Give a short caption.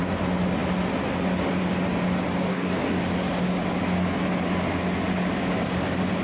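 Allison 501-KF gas turbines of a Boeing Jetfoil running steadily.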